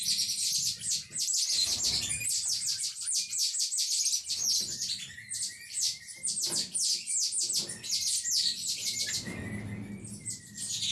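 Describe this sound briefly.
Rapid high-pitched chirping.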